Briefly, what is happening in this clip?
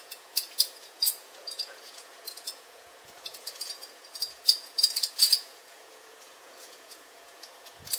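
Hand-sewing handling sounds.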